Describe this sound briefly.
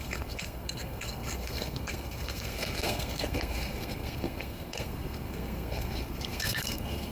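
Irregular clicks, crackles and rustling scrapes of gloved hands working soil, dry leaves and small plastic plant pots.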